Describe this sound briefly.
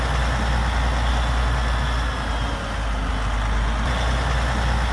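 Simulated diesel truck engine sound from a radio-controlled Scania tipper truck, running steadily with a deep drone and a faint high whine.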